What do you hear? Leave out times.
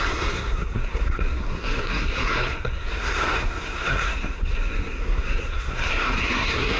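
Wind rushing over an action camera's microphone while riding downhill, with a steady deep rumble, and snowboard edges scraping across packed snow in hissing surges that swell and fade with each turn.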